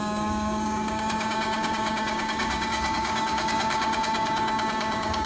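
Small electric motor and plastic gears of a toy remote-control Lamborghini whirring as its scissor door swings shut. A steady whine is joined about half a second in by a rapid ticking, and both cut off suddenly at the end.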